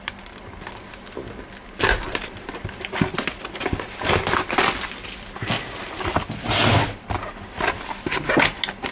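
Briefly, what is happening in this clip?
A sealed trading card box being unwrapped and opened: its plastic wrap and cardboard crinkling and tearing in quiet, scattered crackles.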